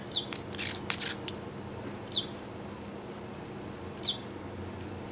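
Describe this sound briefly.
Pacific parrotlet chirping.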